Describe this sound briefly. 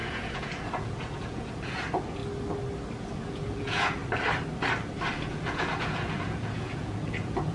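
Close-up eating of black bean instant noodles: short bursts of slurping and chewing as noodles are pulled from the bowl with chopsticks.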